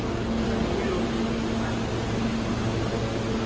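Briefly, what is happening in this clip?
New York City subway train standing at the platform, its onboard equipment giving a steady low hum.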